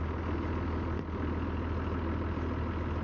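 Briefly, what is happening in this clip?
Engine idling steadily.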